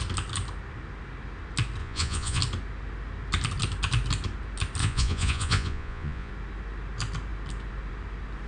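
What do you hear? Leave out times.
Typing on a computer keyboard: runs of quick keystrokes in several bursts, with short pauses between them.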